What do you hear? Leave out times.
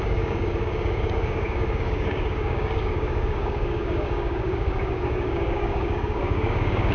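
Motorcycle engine running steadily with a constant low hum, heard from the rider's seat while riding.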